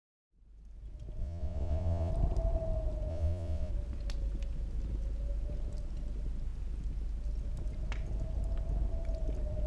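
Sound-design drone laid under a disintegration effect: a deep rumble with one held, slightly wavering tone, starting about half a second in and swelling over the next second or so, with a couple of faint crackles.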